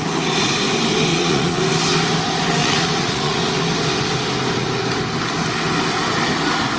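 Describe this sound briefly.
Airbus A321 twinjet's engines running at takeoff thrust during the takeoff roll.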